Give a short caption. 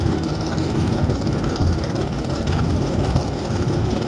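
Class 24 diesel locomotive's Sulzer six-cylinder engine working hard, heard inside a tunnel, together with the steady clatter of the train's wheels on the rails.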